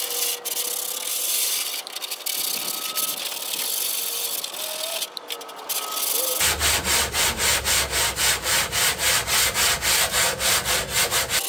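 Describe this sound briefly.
Electric angle grinder working over the steel door skin, grinding and brushing off rust and gunk, with stretches of rapid rhythmic pulsing as it bites.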